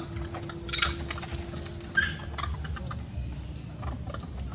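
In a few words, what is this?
animal call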